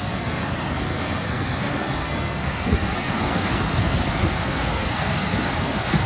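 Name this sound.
waterfall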